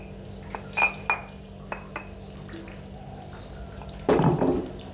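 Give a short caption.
Kitchen utensil clinks and scrapes as ground spice paste is scraped from a stone mortar into a metal wok.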